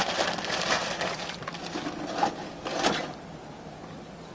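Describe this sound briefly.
Paper crumpling and rustling with clattering, as newspaper and charcoal briquettes are loaded into a metal charcoal chimney starter.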